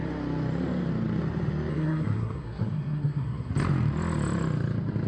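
Dirt-bike engines revving as motorcycles ride past, the pitch rising and falling with the throttle. A sharp crack about three and a half seconds in.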